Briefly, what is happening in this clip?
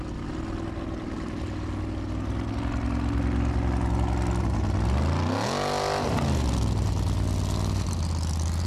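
Formula Offroad buggy's engine revving hard in repeated bursts under load on a steep dirt climb, its pitch sweeping up and down.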